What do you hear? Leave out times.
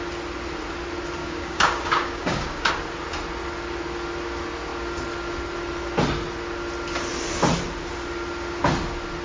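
Electrical cable being handled and fastened overhead along wooden floor joists: irregular knocks, taps and a brief rustle, over a steady hum.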